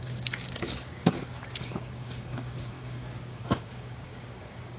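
A few short, sharp knocks close to the microphone, the clearest two about two and a half seconds apart, over a faint steady low hum.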